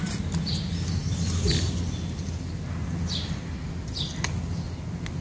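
A small bird chirping repeatedly: short, high, falling chirps about a second apart, over a steady low rumble, with two sharp clicks.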